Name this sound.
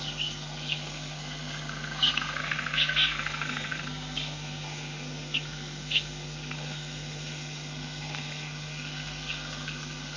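birds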